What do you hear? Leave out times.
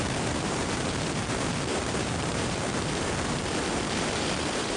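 Onboard a Stryker RC flying wing.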